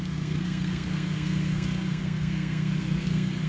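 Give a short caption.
A motor running steadily, heard as an even low hum.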